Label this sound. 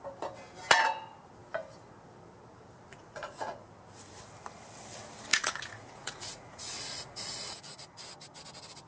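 spray paint can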